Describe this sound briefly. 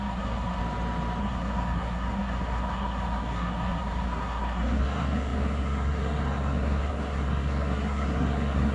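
A vehicle engine running steadily.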